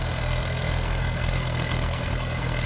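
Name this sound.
tractor engine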